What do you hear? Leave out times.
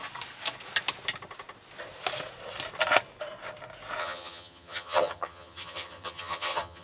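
Metal cookware being handled: a small pot set down on a portable cassette gas stove, with repeated clinks, knocks and scrapes and some rustling.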